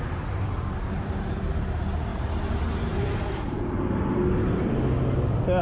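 Road traffic passing close by, including a motorcycle going past: steady engine rumble with tyre hiss, the hiss falling away about four seconds in.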